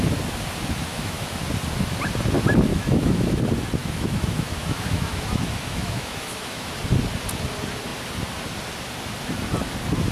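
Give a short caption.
Wind buffeting the microphone in uneven gusts, a low rumble that swells and fades.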